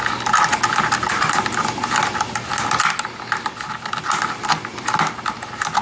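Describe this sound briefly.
Rapid, irregular small clicks and ticks of a sling-mount screw being spun out by hand from a Hi-Point 995 carbine's polymer stock, the screw threading out of a nut captured inside the stock.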